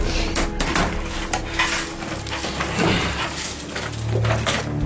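A run of irregular sharp clicks and knocks from hard objects being handled and clattering together, the loudest right at the start.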